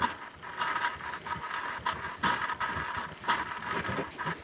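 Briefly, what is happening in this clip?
A tap being turned by hand with a small T-handle tap wrench, threading a hole in a metal part held in a bench vise: a quick, uneven run of clicks and scraping.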